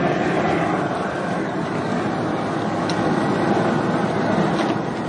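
Steady roar of a high-pressure propane burner firing under a large aluminium crawfish boil pot.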